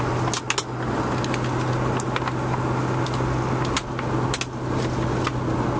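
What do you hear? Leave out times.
Steady low drone of a car's engine and road noise inside the cabin.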